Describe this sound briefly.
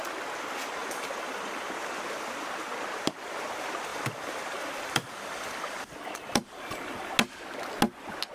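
Shallow stream water running and splashing, with a few single wooden knocks.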